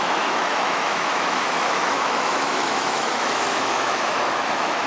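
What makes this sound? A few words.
road traffic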